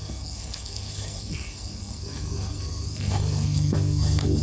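Footsteps on dry leaves and twigs as a person stands up and walks off, with a few light snaps and a closer low rustle between about three seconds in and near the end. A steady high drone of insects runs underneath.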